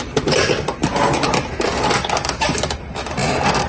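Sealed steel military ammo can (spam can) being opened with its key opener, the tear strip winding off the lid as a run of irregular small clicks, one sharper about half a second in. The strip is getting tough to pull near the end of the can.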